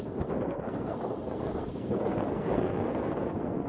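Strong wind buffeting the microphone: a steady, rumbling rush of noise.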